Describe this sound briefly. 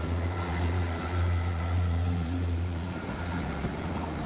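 Underfloor diesel engines of a Northern class 158 and class 150 diesel multiple unit working in multiple, pulling away from the station with a steady low engine drone.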